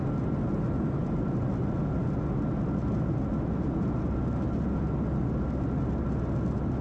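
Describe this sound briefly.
Steady in-flight cabin drone of a Boeing 737-700 heard from a window seat: a deep, even roar of its jet engines and the airflow over the fuselage, with a thin steady whine above it.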